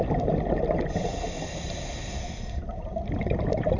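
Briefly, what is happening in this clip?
Scuba diver breathing through a regulator underwater.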